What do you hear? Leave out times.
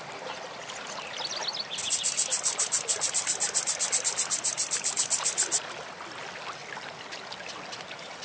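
A knife chops dry, crumbled clay trimmings on a cutting board.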